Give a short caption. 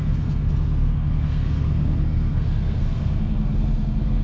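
Steady low rumble of a car's engine and tyres while it drives slowly.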